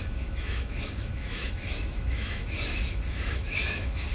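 A man panting hard from exertion during push-ups: quick, even breaths, about two or three a second, over a steady low rumble.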